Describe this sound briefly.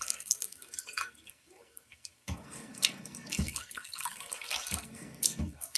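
Water from a motion-sensing bathroom faucet running and splashing into the sink as a cat drinks from the stream.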